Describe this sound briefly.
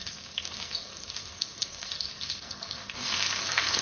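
Chopped aromatics and red chilli frying in hot oil in a non-stick wok.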